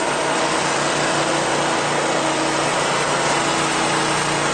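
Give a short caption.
Bobcat zero-turn riding mower's engine running steadily, with a hiss of the blades and air over the top.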